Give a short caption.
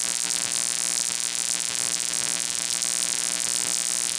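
Steady electrical hum with a buzzy stack of overtones and a loud hiss over it.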